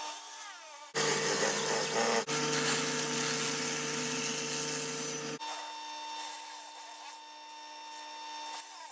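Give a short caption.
A string of short power-tool clips joined by abrupt cuts: an electric motor-driven horizontal boring machine running with a steady whine, and a red electric drill spinning wooden stock through a cutting block to shave it into a round dowel.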